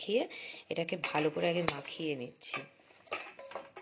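Clinks and knocks from a stainless steel bowl as a large fish head is turned and rubbed with salt in it, with one sharp clink a little before halfway.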